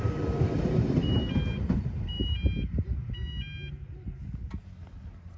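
A Sydney Trains double-deck electric train with camshaft-controlled traction motors rumbles away with its wheels clattering over the rail joints. The sound fades steadily as the train recedes. A few short high-pitched chirps sound in the middle.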